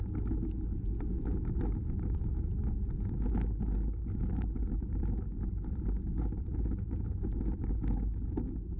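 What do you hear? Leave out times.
Steady low rushing of wind buffeting the microphone of a camera on a moving bicycle, mixed with tyre rumble on the pavement and frequent small rattles and knocks from riding over the surface.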